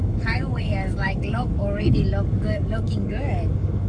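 Steady road and engine noise inside a car moving at highway speed, with people talking over it.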